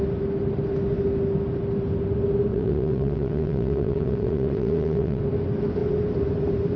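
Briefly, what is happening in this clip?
Airflow rushing steadily past the Archaeopteryx glider's open-view cockpit as it descends to land.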